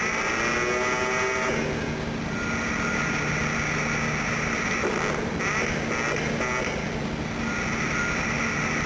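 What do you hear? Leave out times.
Amateur radio receiver audio.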